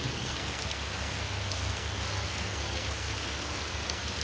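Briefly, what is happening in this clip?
Heavy rain pouring onto paved ground and standing water, a steady dense hiss.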